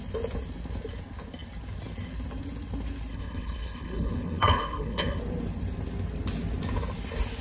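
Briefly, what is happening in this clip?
Diced onion frying gently in oil in a pot, a faint steady sizzle.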